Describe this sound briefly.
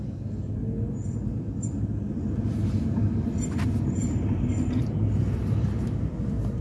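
Steady low rumble of a car's engine and tyres heard from inside the cabin while driving slowly.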